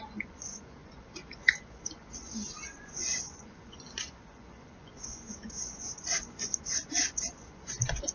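A person chewing pizza close to the microphone: a run of short mouth clicks and smacks, busiest in the second half.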